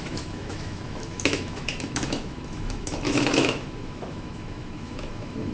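Sheets of paper rustling and being shuffled in a few short bursts, the longest and loudest about three seconds in, with light clicks and knocks between.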